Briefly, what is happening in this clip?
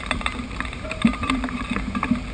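Raindrops tapping irregularly on the camera's waterproof housing over a faint steady hiss of rain.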